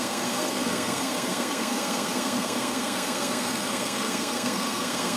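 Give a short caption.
Hybrid rocket motor burning gaseous oxygen with a Plexiglas fuel grain, exhausting through an aerospike nozzle: a loud, steady rushing hiss.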